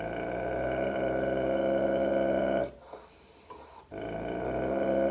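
A large mastiff growling at its own reflection in a mirror: two long, steady, deep growls of about three seconds each, with a short pause between them about two and a half seconds in.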